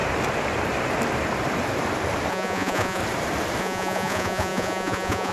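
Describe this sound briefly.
Mountain stream rushing steadily over rocks.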